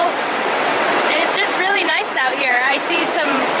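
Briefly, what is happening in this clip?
Small waterfall cascading over rock slabs, a steady rush of water that carries on under a woman's talking and is heard on its own in brief pauses.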